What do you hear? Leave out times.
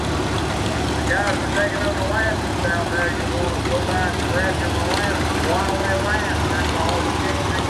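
Vintage farm tractor engines running as the tractors drive slowly past one after another.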